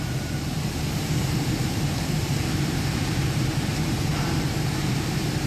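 Steady drone of running plant machinery: a low hum under a constant rushing noise, such as a forced draft fan and pumps give off.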